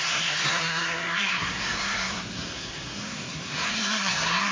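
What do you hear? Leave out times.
Several motocross dirt bikes racing, their engines revving up and easing off in turn so the pitch keeps rising and falling.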